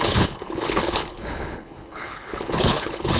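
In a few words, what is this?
vehicle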